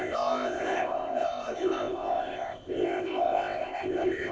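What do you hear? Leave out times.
A crowd of supporters chanting the opposition leader's name together.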